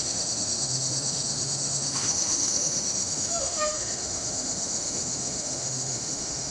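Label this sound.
cicada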